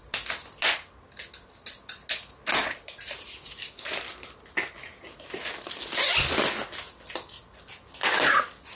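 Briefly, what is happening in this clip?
Cardboard packing being cut with a box cutter and pulled apart by hand: scattered sharp clicks and short scrapes.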